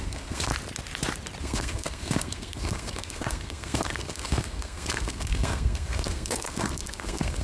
bei frankenheim - freies feld
Produktion: Deutschlandradio Kultur/Norddeutscher Rundfunk 2009